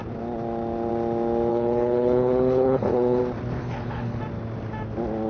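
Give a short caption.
Triumph Street Triple RS 765's inline three-cylinder engine through an SC Project S1 exhaust, accelerating through the gears: the note climbs in pitch, drops back at each shift, and climbs again, several times over.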